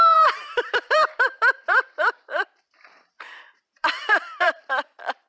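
High-pitched voice: one long held squeal, then a run of short falling yelps at about four a second, a pause, and a second run.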